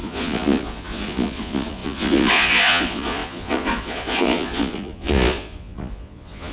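Household handling sounds: a run of small knocks and rustles, with one loud sharp knock a little over five seconds in, like a cupboard or drawer shutting.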